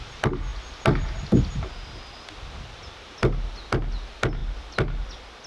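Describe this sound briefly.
Sharp knocks of blows struck on heavy timber.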